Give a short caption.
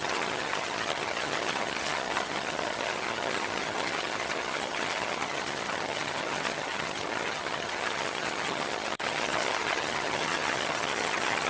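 Steady rain falling, a dense, even patter of raindrops with no break or change in strength.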